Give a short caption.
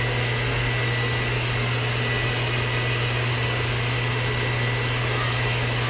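Steady low mechanical hum with an even hiss and a faint steady high tone.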